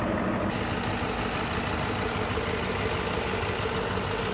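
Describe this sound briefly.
Scania R truck's diesel engine idling steadily.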